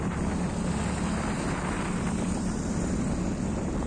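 Wind rushing over the microphone on a moving motorcycle, over the steady drone of its engine and road noise.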